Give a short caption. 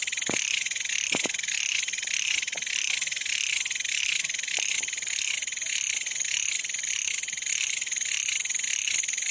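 Katydid (long-horned grasshopper) singing.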